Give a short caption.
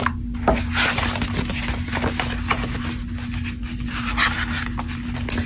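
Paper sticker sheets rustling and flapping as the pages of a sticker book are flipped and handled.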